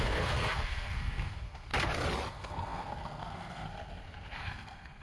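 Skateboard wheels rolling on rough asphalt with a coarse rushing noise, then one sharp crack of the board a little over one and a half seconds in, a pop or landing. The rolling fades as the board moves away.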